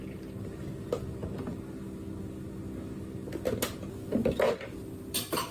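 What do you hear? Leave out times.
Clinks and clatters of a scoop and ice going into a plastic blender jar at a café counter.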